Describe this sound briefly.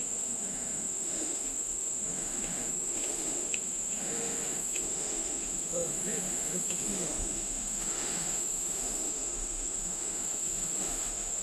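A chorus of insects trilling steadily at a high pitch.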